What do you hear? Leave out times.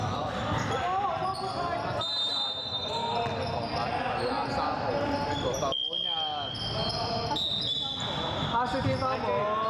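Basketball bouncing on a hardwood gym floor during a game, mixed with players' voices, all echoing in a large indoor hall.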